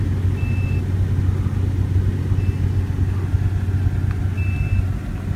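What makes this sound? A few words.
machine hum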